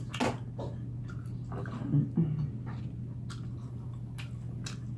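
Close-up mouth sounds of someone eating mussels: a sharp click about half a second in, then a few soft smacks and clicks, over a low steady hum.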